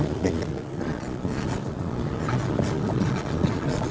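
Dry-erase marker writing on a whiteboard: faint, short scratchy strokes and small taps as letters are written, over a low room hum.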